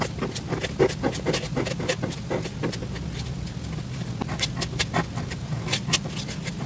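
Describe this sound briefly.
A pen tip scratching and ticking on paper in short, irregular strokes, over a low steady hum.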